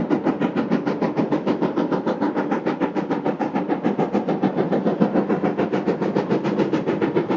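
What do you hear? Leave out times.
Two-cylinder B1 class 4-6-0 steam locomotive working hard with a passenger train, its exhaust beating in a rapid, even rhythm.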